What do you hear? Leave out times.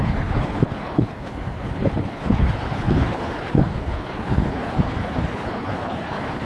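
Surf breaking and washing on a sandy ocean beach, a steady wash of waves.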